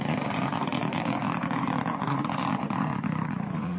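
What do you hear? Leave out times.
Rally car engines running hard on a gravel stage.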